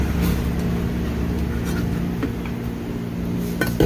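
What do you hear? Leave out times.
Metal utensils clinking and knocking against an aluminium pot and dishes: scattered single taps.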